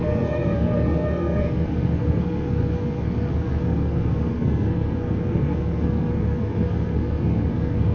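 KiHa 40 diesel railcar's DMH17H engine idling steadily while the train stands at a station, heard from inside the carriage. Near the start a short single tone sounds for about a second and a half.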